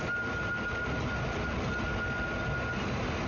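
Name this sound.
machine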